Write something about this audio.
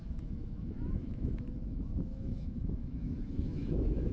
Soundscapes > Other
Supermoto Polish Championship - May 2025 - vol.11 - Racing Circuit "Slomczyn"
Recorded on TASCAM - DR-05X; Field recording on the Slomczyn racetrack near Warsaw, PL; Supermoto Championship. I got closed for this recording, near the racetrack entrance to take the sound in, you can hear it moving right to left.
racetrack, motocross, engine, supermoto, tor, warszawa, moto, race, motorcycle, motor, motorbike, smolczyn